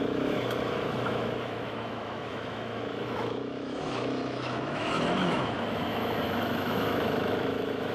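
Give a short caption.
Big trail motorcycle engine running under way off road, its note rising and falling with the throttle over a steady rush of noise.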